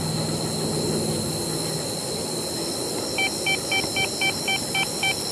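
A handheld ghost-hunting detector beeping about ten times in quick succession, roughly four beeps a second, starting about halfway through; the ghost hunters take it going off as a spirit responding. Under it, a steady high drone of night insects.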